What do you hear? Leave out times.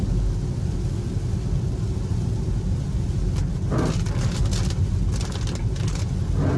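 Cabin noise of a Hyundai Ioniq 5 battery-electric car driving on a rain-soaked road, with no engine note. It is a steady low tyre and road rumble under a hiss of rain and water spray.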